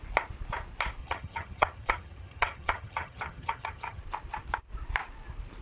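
Knife slicing peeled white radish into thin rounds on a bamboo cutting board: a steady run of sharp cuts, about three or four a second, which stop near the end.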